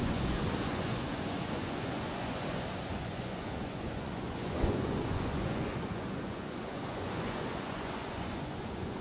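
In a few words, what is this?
ocean waves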